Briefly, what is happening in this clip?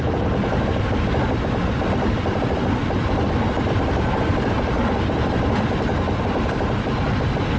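A Tsukuba Express TX-2000 series electric multiple unit running steadily, heard from inside the leading car behind the driver's cab: an even rumble of wheels on rail and running noise, with a faint steady high tone above it.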